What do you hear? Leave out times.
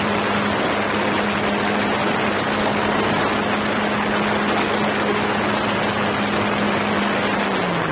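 RC P-51 Mustang model airplane in flight, heard from a camera on the airframe: the motor and propeller drone steadily under a heavy rush of wind.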